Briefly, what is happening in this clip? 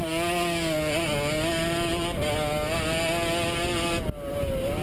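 Small-capacity two-stroke motocross bike engine revving up and falling back again and again as the rider accelerates and shuts off around a dirt track. It is heard from a helmet camera, with wind noise over the microphone.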